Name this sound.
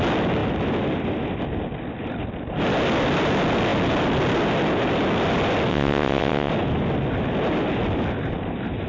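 model airplane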